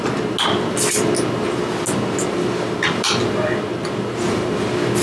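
Scattered sharp clicks and taps, about six, from a person signing with hands and mouth, the loudest near the end, over a steady low room hum.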